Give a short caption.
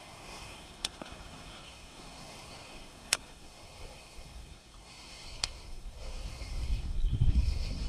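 Baitcasting reel being cranked in short spells as a hooked fish is played, with a few sharp clicks.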